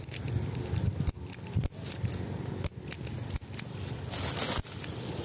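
Sharp snips and snaps about once a second, with a brief rustle of leaves past the middle: twigs and foliage being cut by hand.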